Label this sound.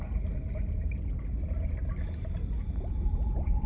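water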